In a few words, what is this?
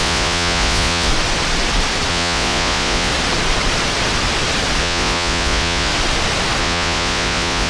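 background noise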